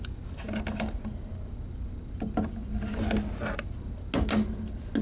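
Hard Lucite purse being handled: scattered light clicks and taps, with two sharper clicks close together near the end.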